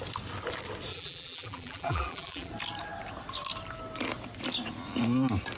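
Biting into and chewing crisp green ambarella fruit: a series of sharp, wet crunches. A short voiced sound about five seconds in.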